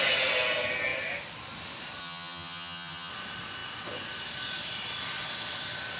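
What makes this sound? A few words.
power tool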